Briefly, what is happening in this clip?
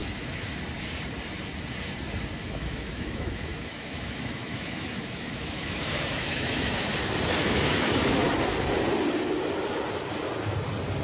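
Steady jet-engine noise on an aircraft carrier's flight deck with a thin high whine.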